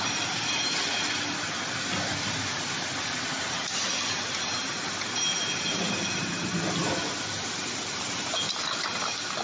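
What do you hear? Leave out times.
Automatic glass bottle brushing and washing machine running steadily, with irregular clattering at times.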